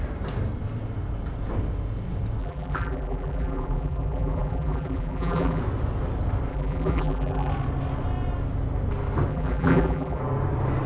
asakusa, tokyo - bamboo sticks, wind, few steps on an empty street
Tokyo, Japan